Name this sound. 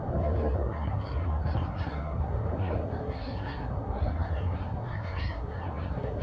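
birds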